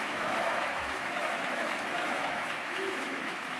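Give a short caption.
A large theatre audience applauding steadily.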